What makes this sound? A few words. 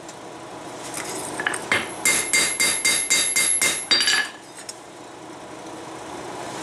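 hammer on anvil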